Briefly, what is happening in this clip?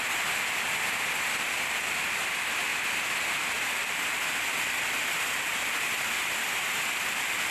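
Heavy rain pouring steadily onto a flooded concrete yard: a loud, even hiss of drops splashing into standing water.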